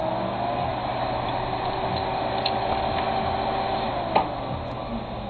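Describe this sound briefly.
Hard disk drive powering up.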